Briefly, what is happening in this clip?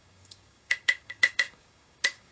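A makeup brush tapped sharply against the rim of a candle lid.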